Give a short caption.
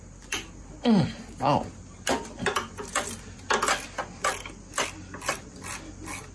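Socket ratchet clicking in quick runs as the 13 mm intake manifold bolts of a VW Beetle 1600 engine are worked loose, with the clack of the socket and tools being handled.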